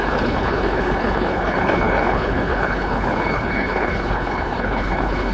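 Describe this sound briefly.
DB Class 218 diesel-hydraulic locomotive running steadily, a constant engine drone with a faint high whine over it.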